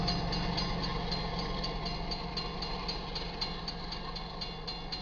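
Railroad grade-crossing warning bell ringing in rapid, even strikes, about four a second, while the crossing is still active after the train has cleared. Underneath, the low rumble of the departing Union Pacific freight train fades away.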